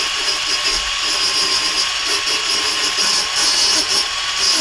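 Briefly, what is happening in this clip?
Angle grinder grinding a spring-steel kukri blade cut from an old leaf spring: a steady grinding hiss with a motor whine that wavers slightly as the disc is pressed into the steel.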